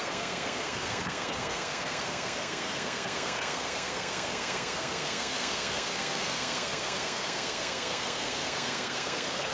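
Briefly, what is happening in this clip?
Ryuzu Falls, a cascade waterfall edged with ice, rushing steadily over rock.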